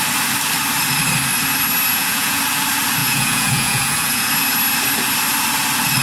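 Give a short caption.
Electric food processor motor running steadily with a high whine that dips slightly in pitch now and then. Its blade is grinding a thick jaew bong paste of fermented fish, chili, lemongrass, kaffir lime leaves and tamarind.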